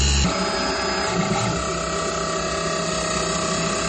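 Taig CNC mill spindle running at about 4,000 RPM with a steady whine and hiss as a high-speed steel drill bit drills holes in aluminium plate. The machine sound starts at a cut about half a second in.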